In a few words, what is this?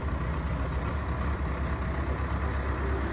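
backhoe engine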